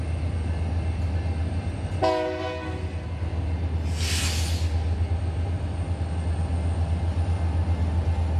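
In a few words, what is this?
train horn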